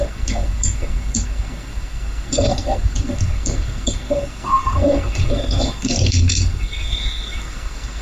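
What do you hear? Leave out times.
Computer mouse clicking: scattered single clicks.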